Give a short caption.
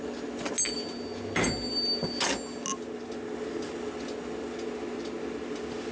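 Light hammer raps on a punch against a small brass clock part, about eight sharp metallic taps at uneven intervals, some leaving a brief high ring, over a steady hum. Each rap closes up a hole slightly so a new pin fits tight.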